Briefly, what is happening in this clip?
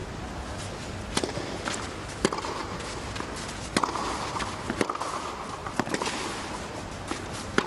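Tennis ball struck back and forth on a clay court.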